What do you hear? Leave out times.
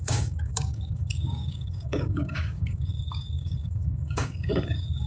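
Outdoor handling noise on a scope-mounted camera.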